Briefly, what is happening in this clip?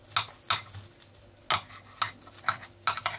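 A knife slicing a baked meat roll in a ceramic baking dish: about ten sharp, irregular clicks and knocks as the blade works through the crust and touches the dish.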